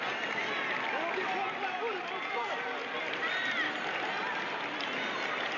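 Arena crowd cheering and shouting, many voices overlapping at a steady, loud level.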